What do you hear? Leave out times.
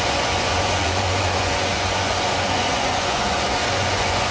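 Steady hum and hiss of an automatic ramen cooker heating a paper bowl of instant ramen, with a low drone and a couple of steady tones underneath.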